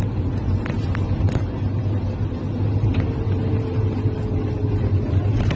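Cabin noise inside a moving intercity bus: a steady low rumble of engine and road, with a few faint clicks in the first two seconds.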